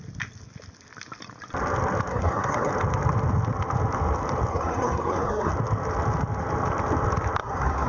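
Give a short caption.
Water noise picked up by a camera underwater.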